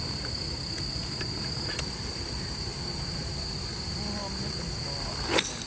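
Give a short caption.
A steady high-pitched chorus of insects runs throughout.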